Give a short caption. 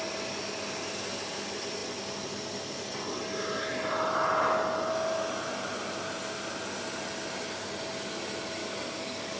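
A spray-extraction carpet cleaner's suction motor runs steadily with a constant whine.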